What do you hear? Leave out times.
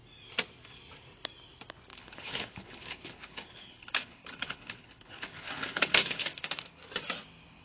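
A motorcycle roller chain, its O-rings removed, being lifted out of a pan of oil. Its links click and rattle against each other and the pan in several spells of quick clicking.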